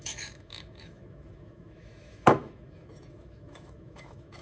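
A knife scrapes in a glass Marmite jar, then there is one sharp knock about halfway through as the glass jar is set down on the worktop. Light scraping strokes of the knife spreading Marmite on a crumpet follow.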